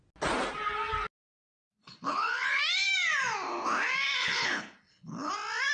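Cat yowling: two long, drawn-out calls that rise and then fall in pitch, starting about one and a half seconds in. A short harsh noisy burst comes before them, near the start.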